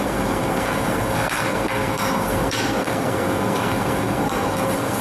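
A metal spoon stirring milk in a small glass bowl, giving a few light clinks against the glass, to dissolve the sugar and instant coffee in it.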